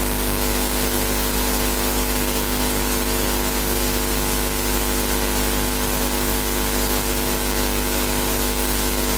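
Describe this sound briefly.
Steady hiss with a constant electrical hum and buzz. No speech or other sounds come through.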